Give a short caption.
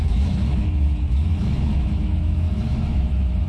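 Supercharged small-block V8 running, heard from inside the car's cabin as a heavy low rumble.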